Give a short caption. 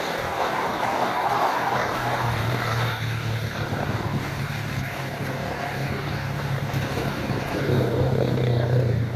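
Engine of a moving road vehicle running steadily, with wind and tyre noise from riding along a dirt road; the engine note shifts slightly in pitch a few times.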